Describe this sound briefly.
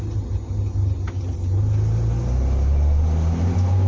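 Opel Commodore A straight-six engine heard from inside the car: it runs at low revs while the car rolls out.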